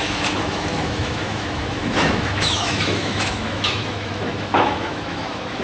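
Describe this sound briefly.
Commercial grapefruit peeling machine running with a steady motor hum, its knife set cycling up and down around the fruit: scraping sweeps that fall in pitch, with a few sharp metal knocks along the way.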